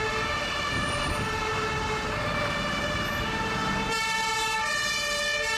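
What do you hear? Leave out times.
German two-tone fire-engine sirens (Martinshorn) from several vehicles sounding at once, each switching between a low and a high tone, out of step with one another.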